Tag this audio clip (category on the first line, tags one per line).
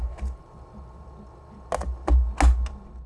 Sound effects > Objects / House appliances
Blue-brand
Blue-Snowball
close
container
foley
lid
open
plastic